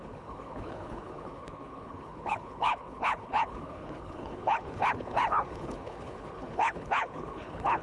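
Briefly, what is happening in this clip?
A small dog barking with short, sharp yips.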